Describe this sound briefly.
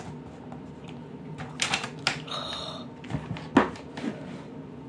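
A plastic sliding paper trimmer being worked on fabric: irregular clicks and knocks as its clear clamp arm and cutting head are handled, with a couple of short sliding rasps.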